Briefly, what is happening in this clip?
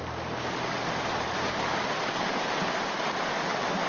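Waterfall: white water pouring over rock, a steady rushing hiss.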